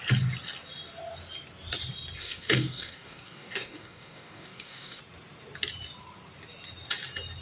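Scissors cutting through a plastic courier mailer bag: faint, irregular snips and crinkles of the plastic, a few seconds apart.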